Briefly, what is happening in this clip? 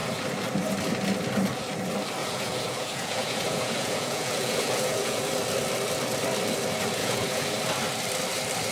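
Willow-peeling machine running, its rotating drum stripping the bark off willow rods held into it.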